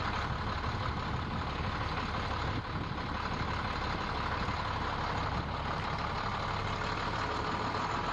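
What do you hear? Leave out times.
International DT466 7.6 L inline-six turbo diesel starting: a few clicks.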